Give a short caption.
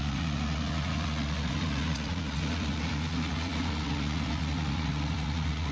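Avant 635 compact loader's diesel engine running steadily while its Harley box rake's roller works loose soil.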